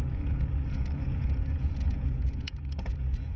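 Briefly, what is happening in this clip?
Steady loud low rumble of wind buffeting a handlebar-mounted action camera's microphone on a moving mountain bike, mixed with tyre noise on a rough road surface. A few sharp rattles or clicks from bumps.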